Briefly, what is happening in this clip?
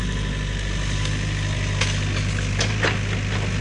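New Holland Kobelco mini excavator's diesel engine running steadily, with the sticks and branches of a beaver dam cracking and snapping under its bucket.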